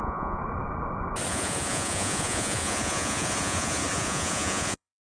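Steady rush of water from a cascading rocky waterfall. About a second in, the sound turns brighter and hissier, and it cuts off suddenly about four and a half seconds in.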